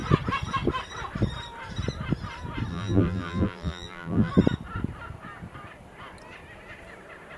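A flock of birds calling in rapid, harsh honking notes, several a second, dying away about halfway through. Short low thuds run underneath in the first half.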